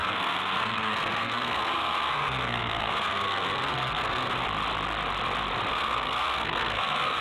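Dirt bike engine running hard on a dirt track, its pitch wavering as it revs. It is heard loud on an onboard camera, under a steady rushing noise from wind and ground.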